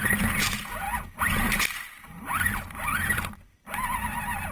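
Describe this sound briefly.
RC crawler truck's motor and drivetrain, heard from on board.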